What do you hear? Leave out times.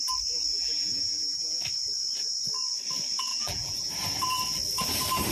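Steady high-pitched chirring of crickets.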